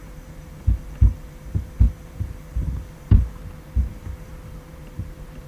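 Irregular soft thumps and clicks from a computer mouse being clicked and handled on the desk, about eight in three seconds, the loudest a sharper click a little past the middle. A faint steady electrical hum runs underneath.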